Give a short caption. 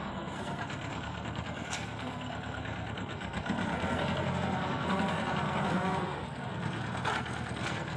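Mini tractor's diesel engine running and working under load as its front loader digs and lifts dirt, the engine note swelling and easing several times.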